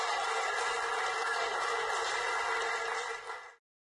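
Steady noisy rush of football-match field sound from the broadcast, cutting off suddenly near the end.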